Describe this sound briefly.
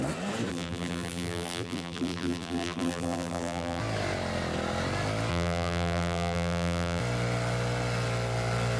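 Enduro dirt bike engines revving hard in quick rising and falling blips as a rider picks over rocks.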